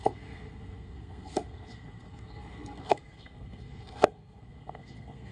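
Steel cleaver chopping a carrot on a thick round wooden chopping block: four sharp strikes about a second or so apart, the last two loudest.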